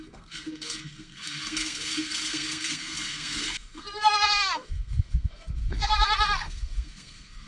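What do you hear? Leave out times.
Goats bleating.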